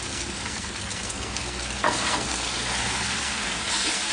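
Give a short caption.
Stir-frying in a wok: glass noodles, napa cabbage and freshly added egg sizzle steadily in hot oil. Now and then a metal spatula scrapes and knocks against the pan as the food is turned.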